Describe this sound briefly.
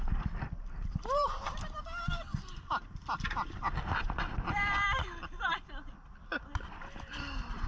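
A hooked peacock bass splashing at the side of a small boat and knocking about as it is landed.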